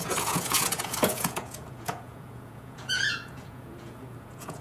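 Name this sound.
cockatiel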